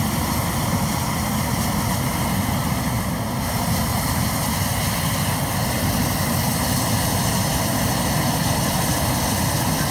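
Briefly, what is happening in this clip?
Hot air balloon's propane burner firing in one long, steady burn, heating the envelope of the upright balloon before lift-off.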